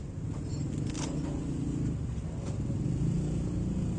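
A steady low engine hum, with a few light clicks.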